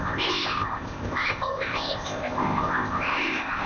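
People's voices with high-pitched, child-like calls that rise and fall several times, over steady crowd noise in a busy market aisle.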